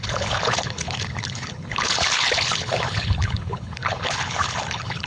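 Fish thrashing and splashing in shallow muddy water, in irregular bursts with a bigger splash about two seconds in.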